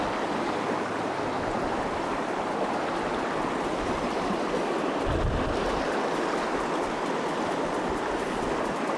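Shallow river riffles rushing steadily over rocks, close by. A brief low thump about halfway through.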